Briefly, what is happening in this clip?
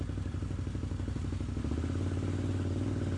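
Can-Am Outlander 850 ATV's V-twin engine running while riding a trail.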